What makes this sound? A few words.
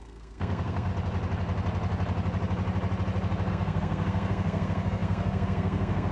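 tractor engine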